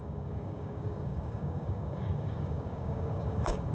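An iron clubface striking a golf ball on a short chip shot: one sharp click near the end, over faint outdoor background.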